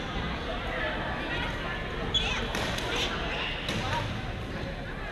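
Badminton hall with several courts in play: sharp racket-on-shuttlecock hits from other courts, a cluster of them a little past halfway, over a steady hubbub of players' voices in a large gym.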